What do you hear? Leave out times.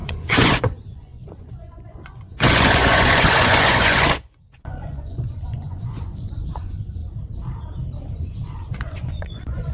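Hand assembly on a plate compactor: metal parts are handled and knocked.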